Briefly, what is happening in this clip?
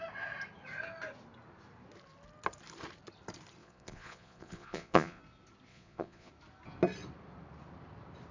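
A cleaver chopping on a thick wooden chopping block, a dozen or so sharp chops scattered through, some in quick pairs.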